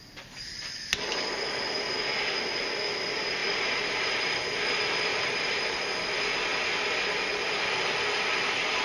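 Handheld propane torch lit to heat a connector contact for soldering: gas hisses faintly, a sharp igniter click comes about a second in, then the flame burns with a steady loud hiss and a faint high whistle.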